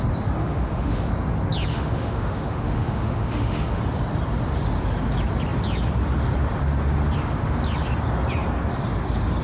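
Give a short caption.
A steady low rumbling drone with faint humming tones in it. It is an unexplained noise that seems to come from one direction.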